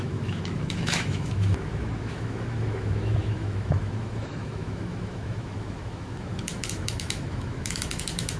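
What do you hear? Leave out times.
Hands handling plastic lip makeup tubes and their paperboard boxes on a table: scattered taps, rustles and clicks as the boxes are opened and the tubes picked up and set down.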